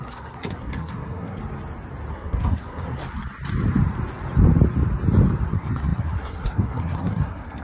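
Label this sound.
carabiner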